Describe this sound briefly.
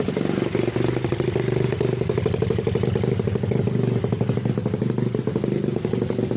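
Dirt-bike engine running steadily, a fast even firing beat.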